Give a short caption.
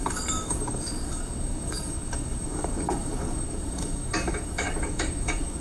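Ratchet wrench clicking in short runs of strokes as the U-bolt nuts clamping a trailer leaf spring to the axle are tightened.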